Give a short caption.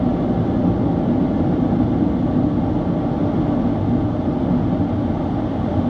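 Steady road noise heard inside a car's cabin on an interstate: a low, even rumble of tyres and engine.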